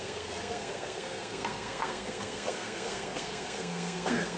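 Street-market background noise: a steady wash of sound under a low hum, with a few sharp clinks, about two seconds in and again near the end.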